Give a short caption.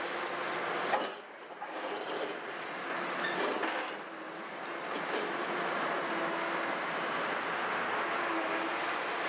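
Liebherr R960 demolition excavator working under load, its diesel engine and hydraulics running steadily while the bucket digs and scrapes through concrete rubble, with a continuous clatter and grinding of debris.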